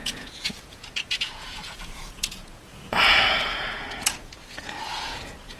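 Handling noise from the opened Rodecaster Pro II: a few light clicks and taps, then a brief scraping rush about two and a half seconds in as the case is slid across the work mat, followed by a sharp click and a softer shuffle.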